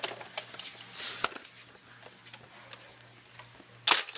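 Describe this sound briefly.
Sharp clicks and knocks of Nerf foam-dart blasters being handled and fired.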